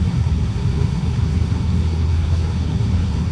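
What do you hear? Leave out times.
Whipple-supercharged 6.9-litre LS3 stroker V8 of a drift car idling steadily, with a few short blips of the throttle. After a sudden cut, it revs repeatedly, its pitch climbing and falling.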